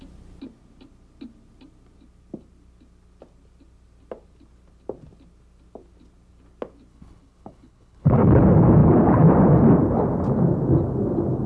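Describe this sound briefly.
A clock ticking steadily.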